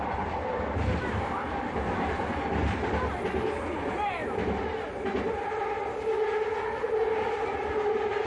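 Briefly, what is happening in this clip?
Vancouver SkyTrain car with linear-induction motors running along the elevated guideway, heard from inside the car. A steady motor whine sits over a constant wheel-and-track rumble.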